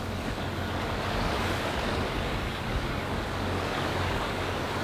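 Sea water rushing and churning along the hull of a moving motor yacht as the bow wave and wake foam past, steady and loud, with wind buffeting the microphone.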